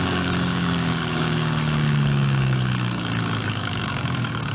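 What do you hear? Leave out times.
Farmall 350 tractor engine pulling a weight-transfer sled at full load.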